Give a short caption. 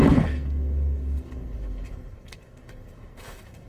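Cordless drill run in short bursts into wood at a concealed cabinet hinge's screw holes. The bursts come in three groups.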